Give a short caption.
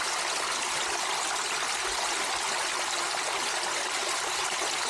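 Small waterfall running steadily over rock ledges among snow and ice, an even splashing and trickling hiss of falling water that does not change.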